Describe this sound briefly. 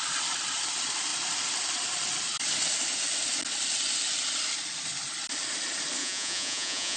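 Woodworking power tools running with a steady hissing machine noise. The texture changes abruptly several times, as one tool's sound cuts to another.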